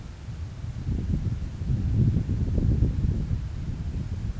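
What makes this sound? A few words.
background noise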